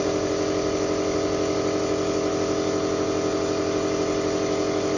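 Small airbrush compressor running steadily, a motor hum with a hiss of air.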